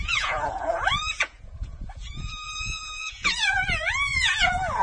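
A pack of wild carnivores calling as it feeds at a carcass. First comes a falling-then-rising whoop, then a long steady held call, then a loud wavering call that dips and rises, over a low rumble.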